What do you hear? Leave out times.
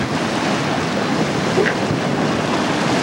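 Wind buffeting the microphone over the steady rush of water along the hull of a sailboat under sail. A few short ticks sit on top.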